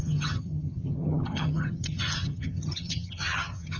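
Water splashing in several short bursts, over a steady low hum.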